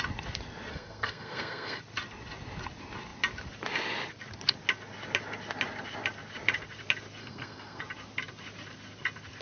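Irregular light clicks and taps, with a short rustle about three and a half seconds in, as hands fit plastic wire-harness tubing over a bundle of wires against an aluminum frame plate. A steady low hum runs underneath.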